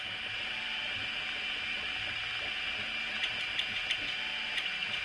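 RepRap Pro Ormerod 2 3D printer running a print in copper PLA: a steady whirring hiss with a thin high whine, and a few light ticks in the second half.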